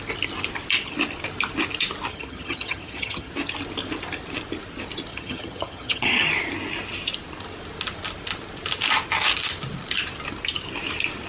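Close-miked chewing and mouth sounds: wet clicks and smacks, with a short rustle about six seconds in and a quick run of crackles around nine seconds in as a king crab leg is handled and its meat pulled out.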